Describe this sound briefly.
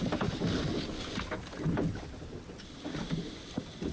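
Scattered light knocks and handling noises from a groundbait feeder being filled by hand with chum from a bucket.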